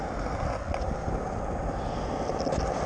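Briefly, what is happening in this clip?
Skateboard wheels rolling on concrete, with sharp clacks of the tail popping and the deck landing during small ollies.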